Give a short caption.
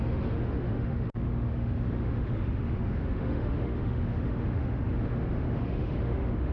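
Honda CB300 single-cylinder engine running steadily at high road speed, a constant engine drone under wind noise on the microphone.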